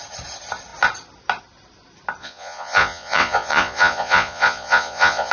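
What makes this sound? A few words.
knife sharpening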